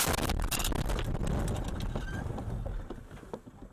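Dashcam car crash heard from inside the car: a loud collision right at the start, then about three seconds of clattering and rumbling that dies away.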